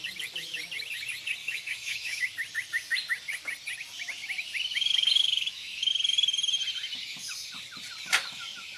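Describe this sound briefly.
White-rumped shama (murai batu) singing.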